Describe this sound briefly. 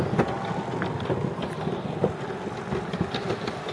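Steady, noisy mechanical rumble of a chairlift ride, with scattered light clicks and knocks.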